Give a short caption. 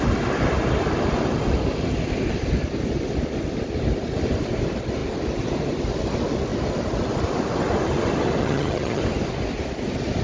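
Baltic Sea surf breaking on a sandy shore: a continuous wash of rough waves that swells as each breaker comes in, with wind buffeting the microphone in a low rumble underneath.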